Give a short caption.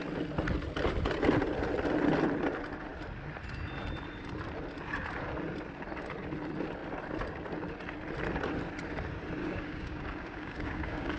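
Rockrider mountain bike rolling over rocky singletrack: a continuous rush of tyres on stones and gravel, with many small knocks and rattles from the bike over the bumps.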